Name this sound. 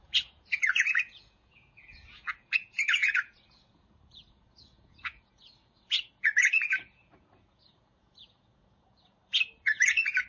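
bulbul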